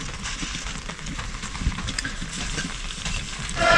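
A pot of noodle soup cooking over a fire gives a steady sizzling hiss with faint crackles. A voice starts near the end.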